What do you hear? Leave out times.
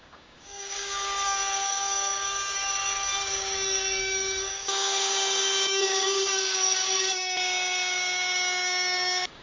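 Compact trim router running at high speed and cutting the edge of a walnut board, a steady high whine.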